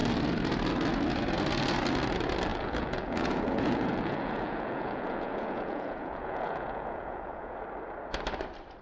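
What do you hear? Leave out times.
Starship SN9's rocket engines firing for the landing burn and the vehicle exploding on the landing pad.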